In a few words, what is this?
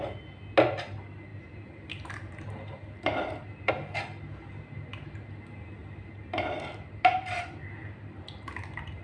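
ladle and pan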